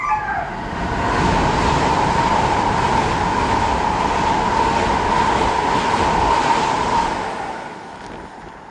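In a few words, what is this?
train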